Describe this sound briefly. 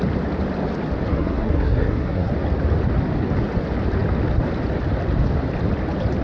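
Steady rushing of a fast-flowing creek's current.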